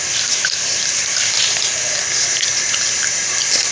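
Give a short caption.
Dollar-bill paper being folded and creased by hand, crinkling in irregular small crackles.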